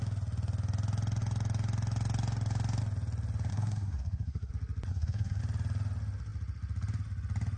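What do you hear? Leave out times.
Four-wheeler (ATV) engine running steadily at low speed as the quad is driven slowly into position, its note shifting a couple of times.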